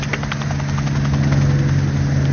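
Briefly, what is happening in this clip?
A mute swan feeding in shallow water.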